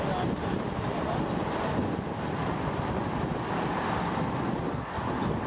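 Steady wind noise rumbling on the microphone over a vehicle running underneath, with the chatter of a busy crowd in the background.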